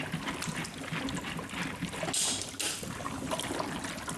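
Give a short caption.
Gas from a running HHO electrolysis generator bubbling steadily through water, a continuous irregular gurgling and trickling.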